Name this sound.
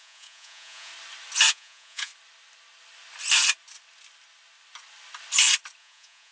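cordless drill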